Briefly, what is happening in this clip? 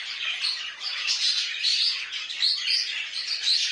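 A flock of budgerigars chattering without pause, many short overlapping warbling calls at once.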